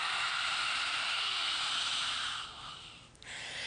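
A woman's lion's breath (simhasana): one long, forceful 'ha' exhale through the wide-open mouth with the tongue out, a breathy rush that fades away after about two and a half seconds. A fainter breath follows near the end.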